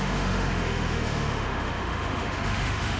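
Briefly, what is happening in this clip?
Massey Ferguson 178's four-cylinder Perkins diesel engine running steadily as the tractor moves off.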